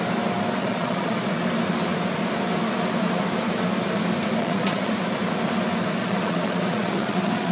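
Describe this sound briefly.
Steady hum and whir of running sock-mill machinery.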